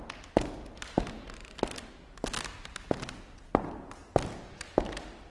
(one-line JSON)
{"title": "Art Galery Maribor - walking with technological ears close to the old parquet floor", "date": "2014-10-01 15:02:00", "latitude": "46.56", "longitude": "15.64", "altitude": "273", "timezone": "Europe/Ljubljana"}